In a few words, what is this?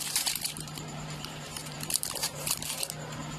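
plastic wrapper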